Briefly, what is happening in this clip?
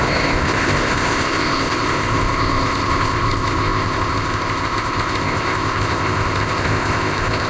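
Tricopter's three brushless electric motors and propellers whining, heard close up from the camera on its frame.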